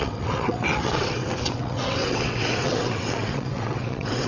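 A person slurping pho noodles from chopsticks and a soup spoon: several hissy, drawn-in slurps, a sharp one about a second in and a longer one in the middle, over a steady low hum.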